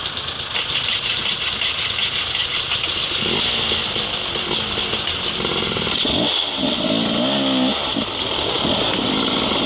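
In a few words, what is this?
motorcycle engine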